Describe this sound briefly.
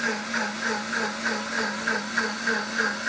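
Pampered Chef Deluxe blender running its wash cycle: the motor hums steadily while the liquid churns in the jar, with a quick, regular pulsing.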